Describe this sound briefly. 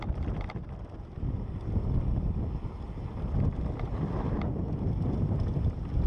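Wind buffeting the microphone and tyres rolling over a dirt trail as a Specialized Status 160 mountain bike rides downhill at speed, with sharp knocks and rattles from the bike over bumps.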